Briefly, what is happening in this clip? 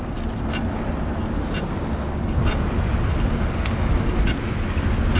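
Bicycle rolling over pavement.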